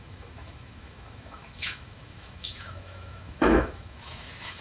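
Two soft squelches of sauce sliding from a small ceramic bowl onto a foil-wrapped gyro, then one sharp thump as the bowl is set down on a wooden cutting board. After that comes the crinkling of aluminium foil as the wrapped gyro is handled.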